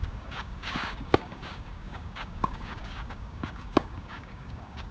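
Tennis ball being hit back and forth on a clay court: three sharp pocks of ball on racket about 1.3 s apart, the loudest about a second in and near the end from the near player, a fainter one between, with shoe scuffs on the clay.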